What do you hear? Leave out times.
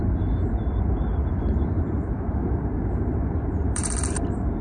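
Outdoor ambience: a steady low background rumble with faint, scattered high bird chirps.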